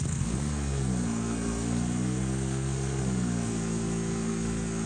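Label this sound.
motorcycle engine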